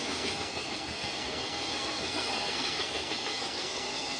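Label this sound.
freight train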